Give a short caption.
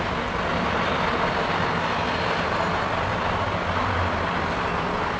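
Steady mechanical rumble with a low hum under an even wash of noise, like vehicle traffic.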